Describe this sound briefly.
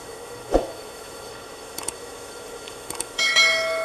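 Steel skimmer knocking against a kadhai of frying corn: a dull knock, a few light clicks.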